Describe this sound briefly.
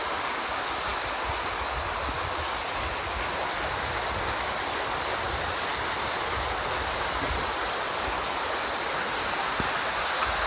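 Fast mountain river rushing over rocks in white-water rapids: a steady, loud rush of water.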